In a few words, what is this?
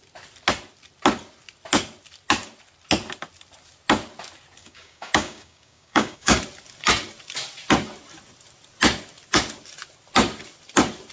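wood chopping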